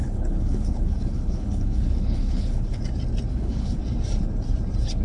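Fabric window cover being slid across a minivan's passenger window by hand: light rustling with a few small clicks, over a low steady rumble.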